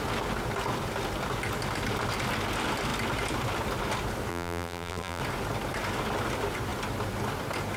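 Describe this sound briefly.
Steady rain falling, with many separate drop hits heard as short ticks over a continuous hiss.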